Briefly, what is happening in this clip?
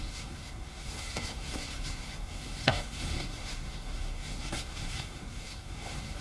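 Knitting needles working yarn, heard faintly as soft rubbing with a few light clicks.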